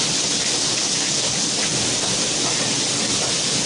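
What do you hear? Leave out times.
Heavy rain pouring steadily onto a tiled patio, lawn and pool: an even hiss.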